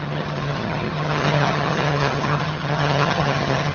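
A steady low engine hum under continuous rumbling background noise.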